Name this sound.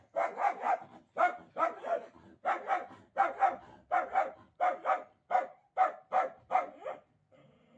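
dog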